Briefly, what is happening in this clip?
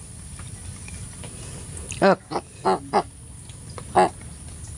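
Pet crows calling with short harsh calls.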